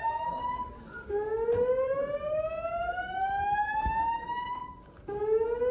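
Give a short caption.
Building fire alarm voice-evacuation system sounding its whoop tone.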